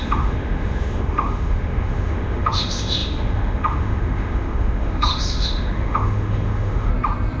Sitting in the park, Birdsong, Insects sound, Frogs sound, Aircraft flying through
Binaural recordings